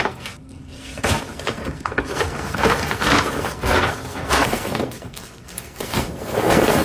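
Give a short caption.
Groceries being unpacked and put away: irregular rustling and crinkling of bags and packaging, with items set down and a few sharp knocks.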